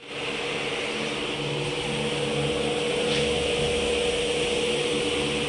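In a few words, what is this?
electric motor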